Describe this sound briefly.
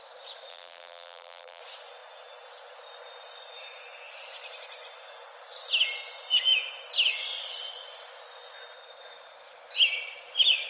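Outdoor nature ambience of small birds chirping in short clusters of quick notes.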